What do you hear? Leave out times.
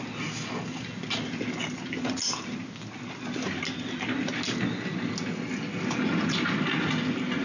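Close-up wet eating sounds: lips smacking and fingers being sucked clean of butter sauce, with chewing.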